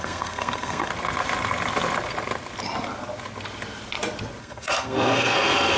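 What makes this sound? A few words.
milling machine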